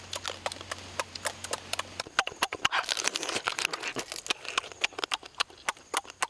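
Close-up eating sounds of cooked crab being bitten, chewed and sucked from the shell: a quick run of wet smacks and crunching clicks.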